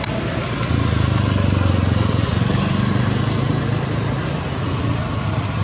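A motor vehicle's engine running with a low, pulsing hum that gets louder about half a second in and eases off after a couple of seconds, still audible.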